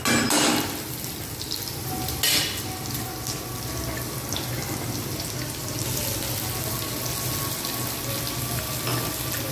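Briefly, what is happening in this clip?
Chopped onions and green chillies sizzling in hot oil in a kadai.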